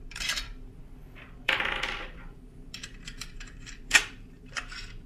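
Mimosa B5 mounting bracket and its bolts clinking and clicking as they are handled and fitted together: a run of small separate metal knocks and a short rattle, with one sharp click about four seconds in.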